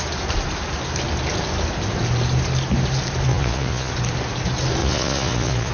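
Steady outdoor background hiss with a few faint clicks, joined about one and a half seconds in by a low steady hum.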